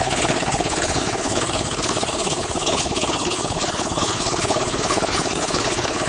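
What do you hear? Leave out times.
A lawn mower's small engine running steadily with a fast, even chug.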